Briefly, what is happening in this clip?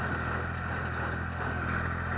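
Ursus C-360-3P tractor's three-cylinder diesel engine running steadily under load while powering a small square baler picking up wheat straw.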